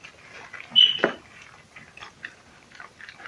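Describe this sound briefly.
Malamute puppies lapping and smacking as they eat soft rice pudding and puppy milk from a shared dish: a faint, irregular run of wet clicks and smacks.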